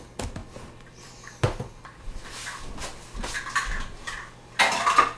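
Kitchen utensils being handled off to the side: a sharp knock about one and a half seconds in, a stretch of rustling and scraping, then a louder clatter near the end.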